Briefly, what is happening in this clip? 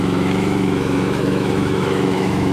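Walk-behind gasoline push mower's small engine running steadily at a constant speed while it is pushed across the grass, cutting.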